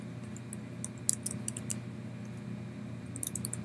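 Computer keyboard typing: keys tapped in two short runs, about a second in and again near the end, over a low steady hum.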